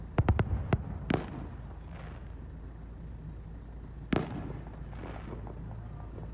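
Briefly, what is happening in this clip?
Fireworks display: aerial shells going off in sharp bangs, dozens in irregular succession, some in quick clusters of smaller pops.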